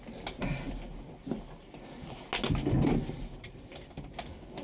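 Scattered knocks and rustles inside a stationary rally car's cabin as the helmeted crew shift about, with a louder clunk about halfway through.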